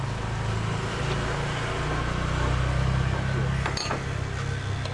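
Knife slicing boiled beef on a wooden chopping block, with one sharp click about four seconds in, over a steady low drone.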